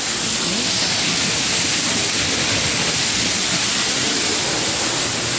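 A steady rushing hiss, even in level, with no clear single event in it.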